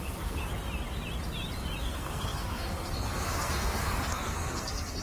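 Outdoor ambience: a steady low rumble with small birds chirping. The chirps start lower and turn into quick high calls in the second half.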